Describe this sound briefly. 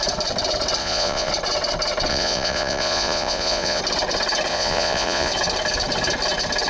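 Excavator-mounted hydraulic vibratory pile driver running as it vibrates a concrete pile down into the ground, over the excavator's diesel engine: a loud, steady mechanical drone with a fast vibrating rattle.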